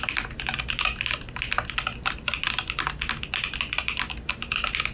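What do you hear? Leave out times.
Fast continuous typing on a Jubi custom mechanical keyboard fitted with lubed JWK H1 linear switches with Cherry top housings, mounted in an aluminum full plate; a dense, rapid stream of keystroke clacks.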